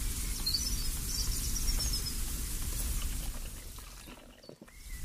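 Steady low breeze rumble with a short run of high bird chirps about half a second in. The whole sound fades almost away near the end, then comes back.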